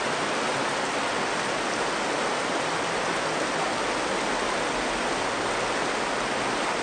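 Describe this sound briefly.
Shallow river water flowing steadily over a rocky bed in a sandstone slot canyon, a constant babble and splash of current.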